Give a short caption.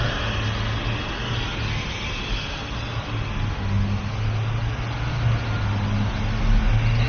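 City street traffic: a steady low rumble of vehicles running past, with a hiss that swells and fades as they go by.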